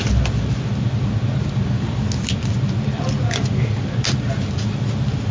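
Trading cards and packs being handled: a few soft clicks and taps, with one sharper click about four seconds in, over a low steady hum.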